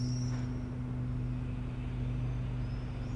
Rue Vaugelas, Aix-les-Bains, France - Les martinets
Le ballet des martinets au dessus des toits d'Aix-les-bains depuis la cour de la MJC un dimanche matin.